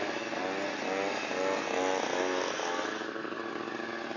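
Vintage two-stroke snowmobile engine racing by, its pitch swinging up and down several times as the throttle works. About three seconds in it gives way to a steadier engine drone.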